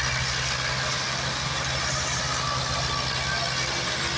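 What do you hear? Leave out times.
Diesel engine of a Massey Ferguson 385 tractor running steadily as it hauls a trolley heavily loaded with sugarcane.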